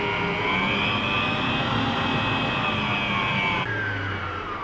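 Eurolux electric stand mixer running with its balloon whisk beating cream and condensed milk in a steel bowl, a steady motor whine. About four seconds in it is switched off and winds down, its pitch falling as it fades, the cream whipped stiff.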